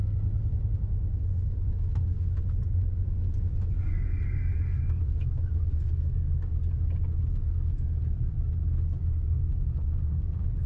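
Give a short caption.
Car engine and road noise heard from inside the cabin while driving slowly.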